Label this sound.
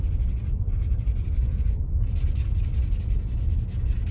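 charcoal drawing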